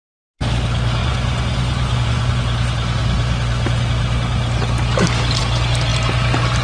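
Silence, then a steady low engine-like hum that starts abruptly just under half a second in and runs on evenly, with a few faint clicks.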